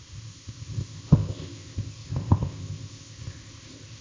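Low steady hum on a live handheld microphone, with four soft low thumps between about one and two and a half seconds in.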